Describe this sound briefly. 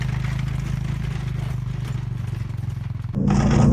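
Honda Foreman 450 ATV's single-cylinder engine running as it pushes snow with a front-mounted plow blade, heard from some way off, its level dipping and rising as it moves.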